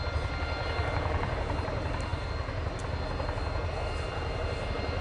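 RAF Chinook twin-rotor helicopter hovering low with an underslung load: a deep, rapid rotor blade slap runs under a steady high-pitched whine.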